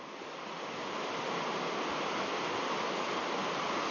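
Steady rush of river water tumbling over a rocky riffle, swelling a little over the first second and then holding even.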